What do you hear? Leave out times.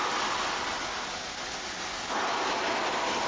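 Steady hissing in the cab of Union Pacific 844, a 4-8-4 Northern steam locomotive.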